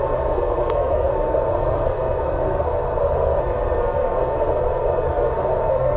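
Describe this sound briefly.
Steady hiss and hum with one constant whining tone, unchanging, carried on the audio channel of an analog FPV video link from an electric RC plane in flight.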